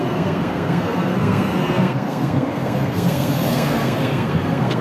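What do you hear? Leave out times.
Steady low rumbling background noise.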